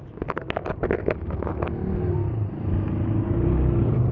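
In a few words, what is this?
vehicle engine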